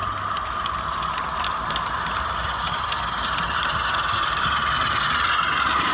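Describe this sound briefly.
Model trains running on a model railway layout. First there is a steady hiss.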